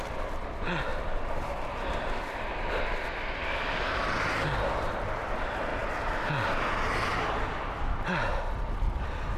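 Wind rushing over the microphone and a kick scooter's wheels rolling on tarmac as it coasts downhill. Four short falling sighs from the rider come about a half, four and a half, six and a half and eight seconds in.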